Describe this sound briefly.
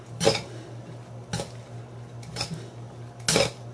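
Metal salad tongs clinking against a glass bowl while tossing a noodle salad.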